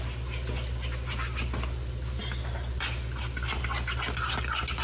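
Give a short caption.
Metal fork whisking eggs in a plastic bowl.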